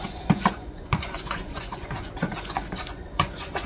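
A spoon stirring thick yogurt in a plastic bowl, making light, irregular clicks and taps against the bowl.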